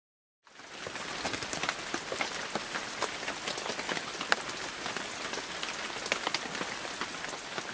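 Rain falling: a steady hiss of rain dotted with many sharp individual drop ticks, starting suddenly about a second in.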